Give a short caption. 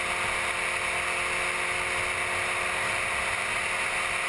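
Suzuki GSX-R 1000's inline-four engine running steadily at road speed under heavy wind rush, its pitch creeping slowly upward.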